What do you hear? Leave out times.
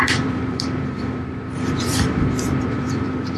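Sketchbook being handled: soft paper rustles and a few light clicks and knocks as it is taken out and opened, over a faint steady hum.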